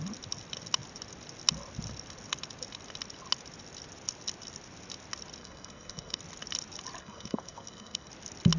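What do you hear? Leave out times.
Underwater ambience on a coral reef at night, heard through a camera set on the sea floor: scattered sharp clicks and crackles over a steady hiss.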